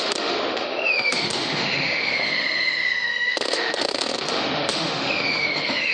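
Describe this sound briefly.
Mascletà: a dense, loud, continuous barrage of firecracker detonations.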